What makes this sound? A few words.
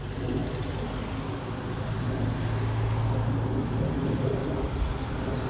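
vehicle engine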